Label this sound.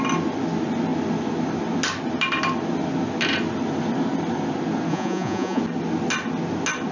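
hammer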